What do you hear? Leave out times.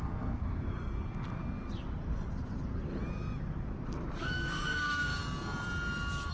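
E-flite UMX Pitts micro RC biplane's small electric motor and propeller whining in flight.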